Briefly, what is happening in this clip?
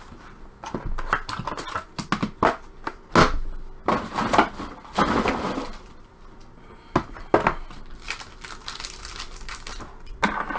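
Trading-card packaging being handled and opened by hand: crinkling and tearing of a foil pack wrapper, scissors cutting it open, and scattered sharp clicks and taps.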